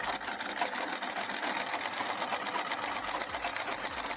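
Butterfly domestic sewing machine stitching at a steady speed, a rapid, even clatter of the needle mechanism.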